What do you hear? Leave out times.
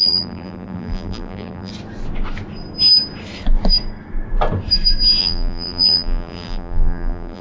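Hand ratcheting pipe threader working on 3/4-inch black iron pipe, its ratchet clicking with each stroke of the handle.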